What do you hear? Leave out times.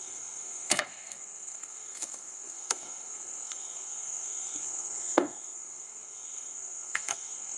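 Hammer blows on the old wooden siding of a house wall as it is opened up, some single and some in quick runs of strikes, over a steady high-pitched insect chorus.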